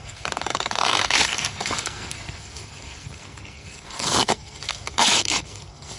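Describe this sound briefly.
Green corn husks on an ear of Tuscarora white corn being torn and peeled back by hand, in a series of short rips.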